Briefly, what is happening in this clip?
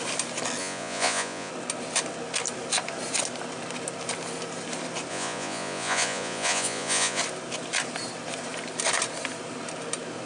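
Steel pliers clicking and leather lace scraping as the old lacing is pulled out of a Mizuno baseball glove's trap-eze web: irregular sharp clicks, sometimes two or three close together, over a faint steady hum.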